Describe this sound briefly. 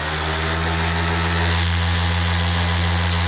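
Paramotor engine and propeller running on the ground.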